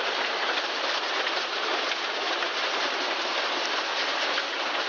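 Heavy rain mixed with hail pouring down onto a garden pond, paving slabs and grass: a steady, dense hiss of falling water.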